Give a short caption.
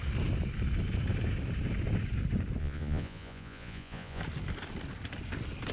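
Wind buffeting an action camera's microphone while a mountain bike rolls fast down a dirt track.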